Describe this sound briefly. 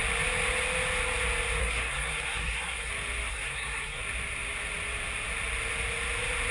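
Rushing airflow over a GoPro mounted on a flying RC glider: a steady, loud wind rush with a deep buffeting rumble. Through it runs a thin whine that slowly wavers up and down in pitch.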